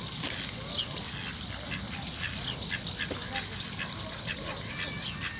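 Mallard ducks calling on a pond, with many short high-pitched chirps and light splashing on the water.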